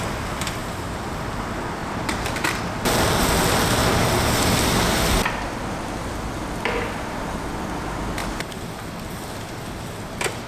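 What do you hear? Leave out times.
Shellfish sizzling and hissing as they grill over a coal briquette fire, with a few sharp pops; the hiss jumps up and down in level at several cuts between shots.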